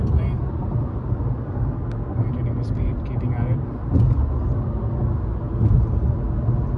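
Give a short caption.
Car interior road noise at highway speed of about 100 km/h: a steady low rumble, with a few faint light clicks and rattles scattered through.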